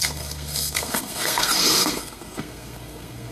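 A small folded paper note being handled and unfolded by hand: light taps and clicks, with a short rustle of paper about one and a half seconds in.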